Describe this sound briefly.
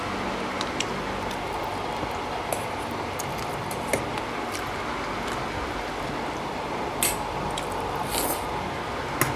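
Eating at the table: a metal spoon clinking a few times against stainless-steel bowls and plates as curry is served, with soft squishing of rice being mixed by hand, over a steady room noise.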